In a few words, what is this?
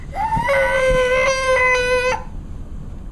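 toddler crying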